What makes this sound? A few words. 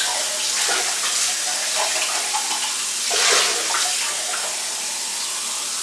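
water tap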